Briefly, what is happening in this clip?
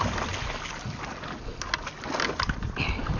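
Wind buffeting the microphone and water noise aboard a small fishing boat, with scattered knocks and clatters.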